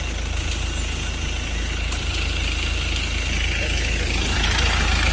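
Car engines idling, a steady low rumble that grows a little louder near the end.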